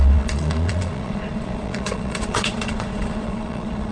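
Handling sounds of a Riddell SpeedFlex football helmet being turned in the hands: a low rustle at first, then a few light clicks and taps, with one sharper click about two and a half seconds in. A steady faint hum runs underneath.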